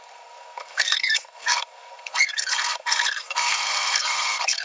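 Electric sewing machine running steadily for about two seconds, its motor giving an even whine, with a few short high squeaks before and after.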